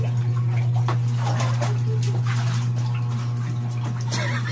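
Water splashing and running in a plastic basin, over a steady low hum.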